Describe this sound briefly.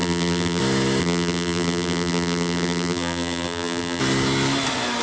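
Honda Monkey's 49 cc four-stroke single-cylinder engine running while being ridden, its note slowly falling.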